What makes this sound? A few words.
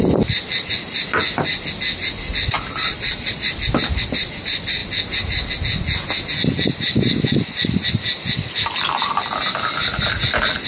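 cricket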